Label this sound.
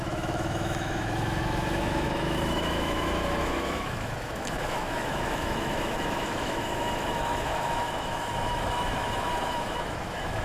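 motorcycle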